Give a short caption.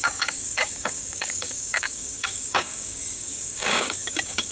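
Insects chirring steadily and high-pitched in the background.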